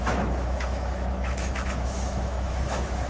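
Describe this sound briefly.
Diesel engine of an old lattice-boom crawler crane running steadily under load, with a steady machinery drone, while it holds and slews a narrowboat on its slings.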